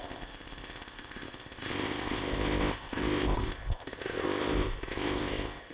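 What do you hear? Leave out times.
Dirt bike engine running, its revs rising and falling with the throttle.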